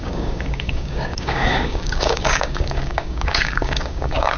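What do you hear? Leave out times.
Close-miked eating: chewing and biting on hand-fed mouthfuls of chicken biryani and chicken curry, with many irregular sharp wet clicks and crunches, over a low steady hum.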